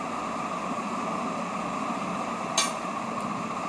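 Steady background hum, like a room fan or air conditioner, with a single sharp click a little under three seconds in.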